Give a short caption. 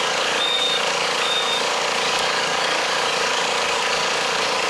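Kubota four-row riding rice transplanter working through a flooded paddy. Its engine runs steadily under a rapid, jackhammer-like clatter from the planting mechanism.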